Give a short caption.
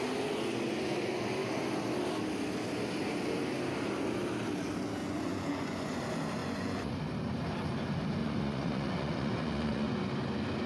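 A pack of dirt-track modified race cars lapping the oval, their engines running together in one steady, loud drone.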